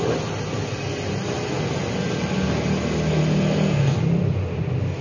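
A motorcycle engine running in the background of an exhaust workshop, with a brief rise in revs around the middle before it settles back.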